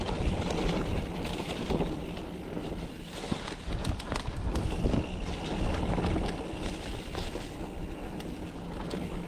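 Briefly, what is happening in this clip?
Mountain bike descending a dirt trail: wind buffeting the GoPro's microphone over tyre noise, with the bike rattling and knocking over bumps throughout.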